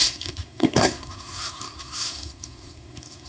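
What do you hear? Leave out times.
Hands handling and opening small plastic toy containers: scattered sharp plastic clicks and snaps between soft rustles.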